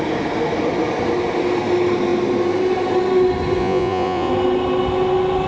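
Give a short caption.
Class 345 electric multiple unit passing close by, its traction motors whining in several steady tones that rise slightly in pitch over the rumble of the wheels on the rails.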